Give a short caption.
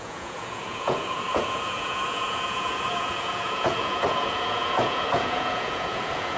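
Korail ITX-Saemaeul electric multiple unit passing close by.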